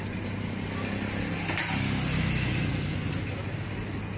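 Roadside traffic noise: a steady engine hum, with a vehicle passing about one and a half seconds in. Background voices and a few light clinks of a steel ladle against steel pots can be heard over it.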